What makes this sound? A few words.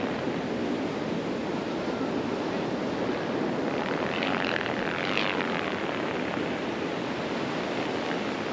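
kite whistle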